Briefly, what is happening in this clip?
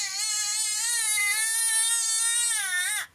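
Baby crying hard: a run of short wails and long, wavering wails with brief breaks between them.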